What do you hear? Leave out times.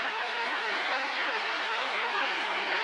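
IFA W50L truck running, a loud steady roar that holds level without change.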